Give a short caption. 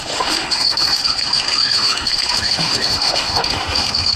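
Splashing water and irregular clattering, knocking handling noises as a blue catfish is landed, over a steady high-pitched hiss.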